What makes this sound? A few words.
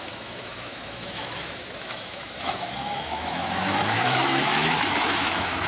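motorcycle engine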